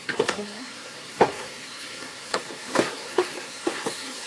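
Fish and vegetables sizzling in a frying pan while a spatula stirs them, the spatula knocking against the pan about seven times, loudest a little over a second in.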